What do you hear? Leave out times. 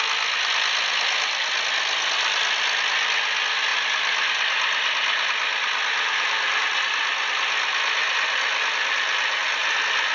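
Ursus 1224 tractor's diesel engine running steadily, freshly rebuilt and being run in after a major overhaul.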